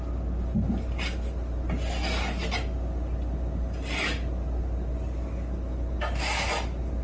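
Snow crunching in about four short, raspy bursts, with a soft thump about half a second in.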